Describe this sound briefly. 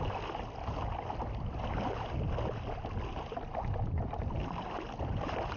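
Water splashing and rushing around a canoe under way, with wind buffeting the microphone.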